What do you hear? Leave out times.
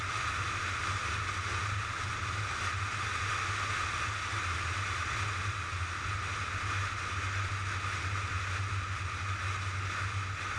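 A McLaren 570GT cruising at steady highway speed, picked up by a camera on the car's nose: a loud, even drone of driving noise with a deep low hum, with no revving or gear changes.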